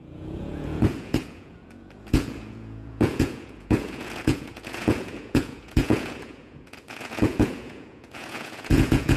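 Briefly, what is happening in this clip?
Dream Weaver 30-shot firework cake firing: after a short lull, a rapid, irregular run of loud bangs from shells launching and bursting.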